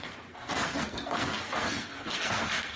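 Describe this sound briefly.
Plastic bags and paper packaging rustling and crinkling in irregular bursts as prizes are pulled out of cardboard boxes.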